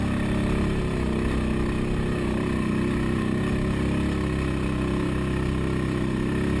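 ATV engine running steadily as the quad climbs a rocky dirt track, heard close up from a camera mounted on the machine.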